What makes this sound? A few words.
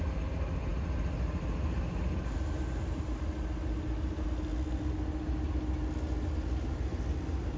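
diesel locomotive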